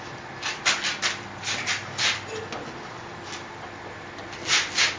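Rubber bandsaw tire being worked by hand onto the upper wheel of a Craftsman 103-24250 bandsaw: short scuffing and rubbing sounds of rubber, fingers and wheel, in scattered bursts, the two loudest near the end.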